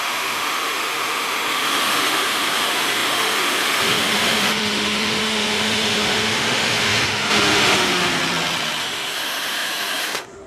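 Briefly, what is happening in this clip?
Small motor of a miniature model tractor running steadily, driving a belt-and-pulley toy grain mill as it grinds wheat into flour.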